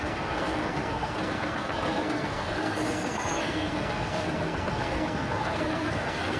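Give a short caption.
Intermodal freight train's double-stack and flatcar cars rolling past at speed.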